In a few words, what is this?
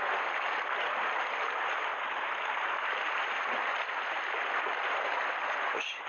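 surf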